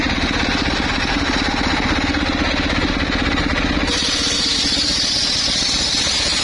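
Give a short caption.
Belt-driven circular sawmill running with its blade ripping lengthwise through a coconut-palm trunk: a steady motor drone under the hiss of the cut, which changes in tone a few times as the cut goes on.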